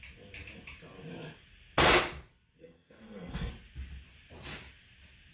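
Pneumatic hardwood flooring nailer struck with a mallet, firing a cleat into the floorboard with a sharp bang about one and a half seconds in and again right at the end. Fainter knocks come in between.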